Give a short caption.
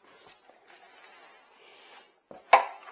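Unpacking: plastic packaging rustles.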